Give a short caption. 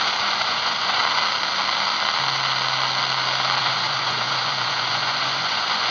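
Shortwave radio receiver hissing with static as it is tuned up through empty frequencies.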